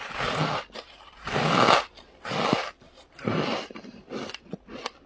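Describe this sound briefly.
Freezer frost being bitten off and chewed: a run of irregular crisp crunches with small sharp snaps between them.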